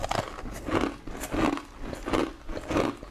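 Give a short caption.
Close-miked biting and chewing of a stiff green stick coated in green powder.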